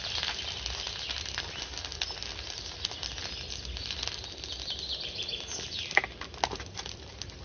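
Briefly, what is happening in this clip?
A beef patty sizzling faintly in a Mini-Trangia frying pan.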